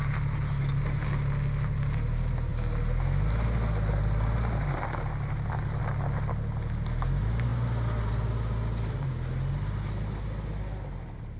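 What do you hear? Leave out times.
Jeep Grand Cherokee ZJ engine revving up and easing off repeatedly as the Jeep is driven hard over a gravel lot, with tyres crunching on the gravel.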